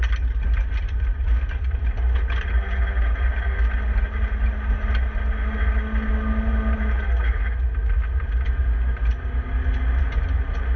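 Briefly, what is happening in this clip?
BMW E30 318i rally car at speed on gravel, heard from inside the stripped cabin: the four-cylinder engine running with its pitch rising and falling through the gears over a heavy low rumble. Constant rattling and sharp clicks of gravel striking the body run throughout.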